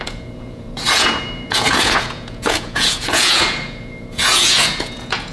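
Chinese vegetable cleaver slicing through a sheet of paper in about five separate strokes, each a short papery hiss. This is a sharpness test, and the blade cuts cleanly.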